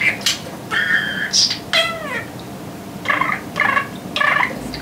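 Budgerigar talking in its high, chattering mimic voice: a string of half-clear words, captioned as "bedroom" and "birds", with gliding chirps, then a run of short repeated calls imitating a phone ringing.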